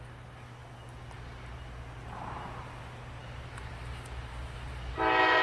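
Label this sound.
train horn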